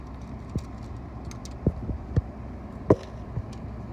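Fishing rods and tackle being handled: a handful of light knocks and clicks, the sharpest about three seconds in, over a steady low rumble.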